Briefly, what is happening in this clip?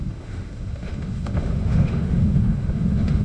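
Wind buffeting a helmet- or chest-mounted action camera's microphone as a mountain bike rolls fast over a dirt forest trail, a steady low rumble with tyre noise, broken by a few sharp clicks and rattles from the bike over bumps.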